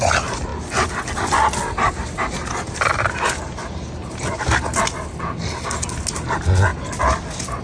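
A German shepherd and a small white dog panting as they play, in short, irregular breaths, with a low thud a little after six and a half seconds in.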